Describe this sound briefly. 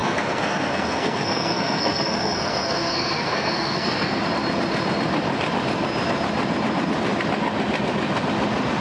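Freight train's boxcars rolling past on a curve: steady rumble of wheels on rail.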